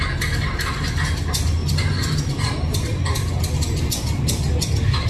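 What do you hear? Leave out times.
Barber's scissors snipping hair in a run of quick, irregular metallic clicks, over a steady low hum.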